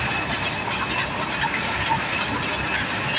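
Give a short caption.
Mustard oil expeller (screw press) running steadily: a continuous mechanical clatter with a steady high whine and scattered sharp ticks.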